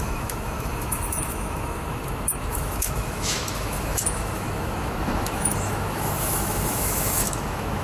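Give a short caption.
Steady low outdoor rumble of urban background noise.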